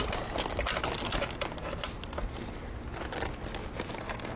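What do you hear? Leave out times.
Plastic bag crinkling as a gloved hand rummages for greased valve lifters. Scattered small clicks and taps come from the metal lifters being set into their bores in the cylinder head.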